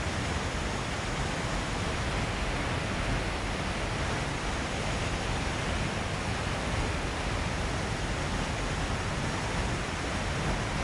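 A waterfall's falling water making a steady, even rushing noise with no breaks.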